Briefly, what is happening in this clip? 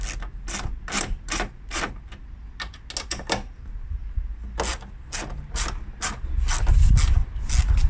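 A hand socket ratchet clicking in quick runs as it turns the nuts on a car's strut tower brace, with pauses between strokes.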